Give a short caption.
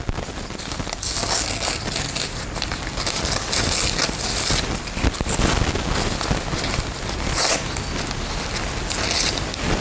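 Paper crinkling and tearing as a sealed white envelope is torn open and handled by hand, with irregular rustling bursts.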